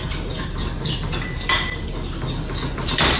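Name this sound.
spoon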